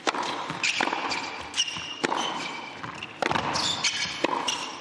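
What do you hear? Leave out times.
Tennis rally on an indoor hard court.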